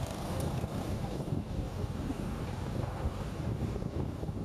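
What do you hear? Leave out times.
Car driving slowly along a gravel lane: its engine runs under a steady low rumble of road noise, with wind buffeting the microphone.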